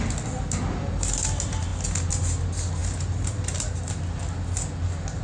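Sheet of craft paper rustling and crackling as it is folded and creased by hand, in short scratchy bursts that are busiest about a second in.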